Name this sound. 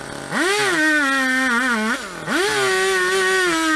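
chainsaw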